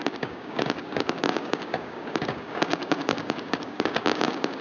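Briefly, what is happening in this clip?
Aerial fireworks display.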